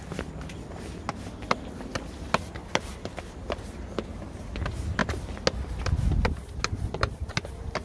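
Footsteps climbing stone steps: a steady run of short scuffs and taps, about three a second. A low rumble swells briefly around six seconds in.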